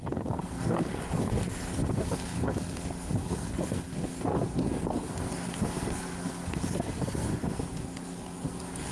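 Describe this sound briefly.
A vehicle engine runs steadily under wind buffeting the microphone, with irregular sharp pops and knocks throughout.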